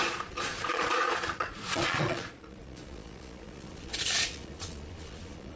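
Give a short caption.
Dry thin spaghetti snapped by hand.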